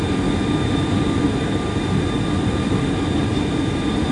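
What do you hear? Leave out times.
Cabin noise of a Boeing 757-300 rolling out on the runway after landing: a heavy rumble with a steady high jet-engine whine over it. It gets gradually quieter as the airliner slows.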